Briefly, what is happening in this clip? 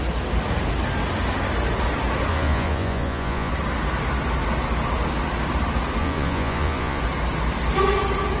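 Bus engine running with a steady low rumble.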